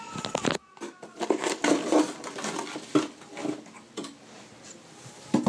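Irregular close knocks, taps and scratchy rustling, with a sharp double knock about half a second in and another cluster near the end.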